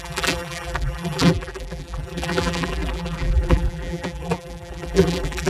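Ice-glazed rear tailgate being forced open against the ice holding it shut: a sharp crack about one and a half seconds in, then scattered smaller knocks and crackles.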